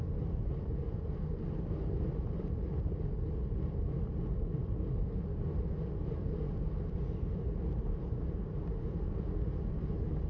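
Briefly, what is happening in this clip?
Steady, low rush of wind on the microphone of a bicycle ridden at time-trial speed, around 40 km/h.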